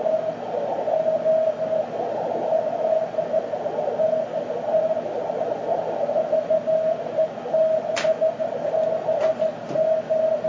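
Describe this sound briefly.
Amateur radio receiver audio on 432 MHz: a weak steady-pitched CW tone in the hiss of a narrow CW filter, wavering in strength as a moonbounce (EME) signal fades.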